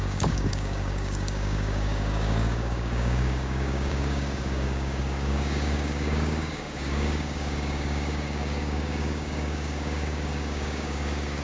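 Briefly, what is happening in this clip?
John Deere 440A cable skidder's diesel engine working under load as it drags a hitch of logs through snow.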